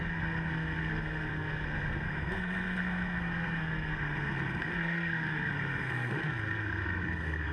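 Motorcycle engine heard from the rider's seat while the bike slows: its note falls steadily, with three brief rises in pitch, each followed by a slow fall, as it is geared down. Steady wind rush runs underneath.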